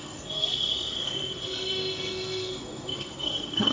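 Crickets trilling in the background, a high-pitched chirring that comes and goes.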